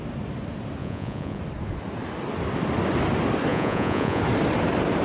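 Ocean surf breaking and washing up the sand, with wind on the microphone. The rush of water grows louder about one and a half to two and a half seconds in, at the water's edge.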